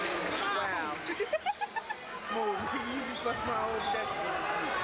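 Basketball game in a gym: voices from the crowd under sneakers squeaking on the hardwood court, with a quick run of squeaks about one and a half seconds in, and the ball bouncing.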